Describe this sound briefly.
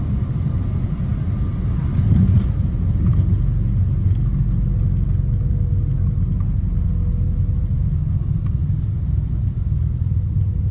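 Cabin sound of an Embraer 175 jet landing.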